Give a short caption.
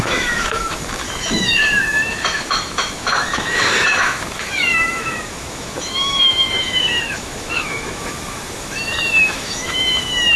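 Many cats and kittens meowing one after another, played through a laptop's speakers.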